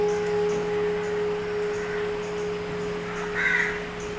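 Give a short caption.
A bell-metal urli, a wide bronze vessel, ringing on after being struck to test its tone. It holds a steady pure low note with a higher overtone.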